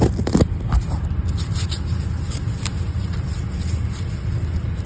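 Dried loofah sponge handled close to the microphone as its seed-end cap is pulled off: scratchy fibrous crackling with a few sharp clicks in the first second and lighter ticks after, over a steady low rumble.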